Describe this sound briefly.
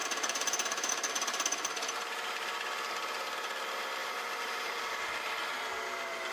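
Offset boring head on a milling machine taking an interrupted cut, knocking rapidly each time the cutter meets the gap in the bore.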